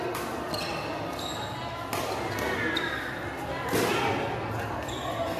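Badminton rackets striking a shuttlecock during a rally, a few sharp hits one to two seconds apart, echoing in a sports hall, with spectators' voices in the background.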